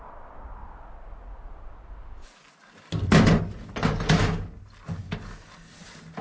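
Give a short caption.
Clatter and knocks of metal camp-cooking gear being handled and set out.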